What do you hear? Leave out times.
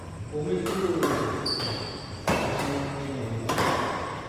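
Badminton rackets striking the shuttlecock in a fast doubles rally.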